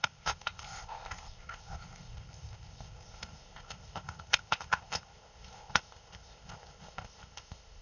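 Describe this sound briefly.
Scattered sharp clicks, taps and scrapes of a screwdriver working screws out of a small hard-plastic radio-controlled clock case, and of the case being handled and pulled apart.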